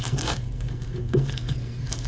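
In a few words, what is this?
card pack wrapper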